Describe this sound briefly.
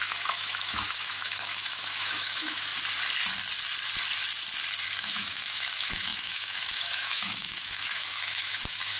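Meat and fresh ginger-garlic paste sizzling in hot oil in a nonstick karahi, stirred with a metal spoon. The steady frying hiss is broken by a few sharp knocks of the spoon against the pan.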